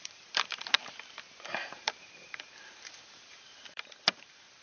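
Close handling noises: a few sharp clicks and knocks with a short rustle, the loudest knock near the end.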